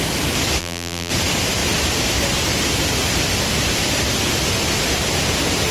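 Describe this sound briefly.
Steady rush of white water pouring over rocky rapids at a waterfall, an even, unbroken noise.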